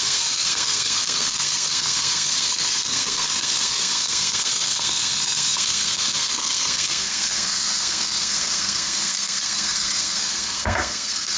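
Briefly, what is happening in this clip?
Beef burger patty sizzling in a frying pan, a steady frying hiss that softens gradually.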